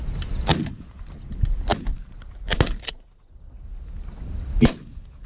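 Shotgun shots from several guns: about five sharp reports spread unevenly, some fainter than others, the loudest about five seconds in.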